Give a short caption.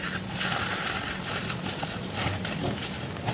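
Pressed baking soda blocks being crumbled and crushed by hand: a steady run of soft crunches and crackles as the chunks break and the powder sifts between the fingers.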